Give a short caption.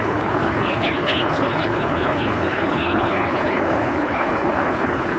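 A steady roar of road traffic, with faint, indistinct voices of players calling across the field.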